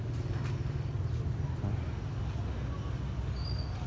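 Steady low rumble of background motor traffic.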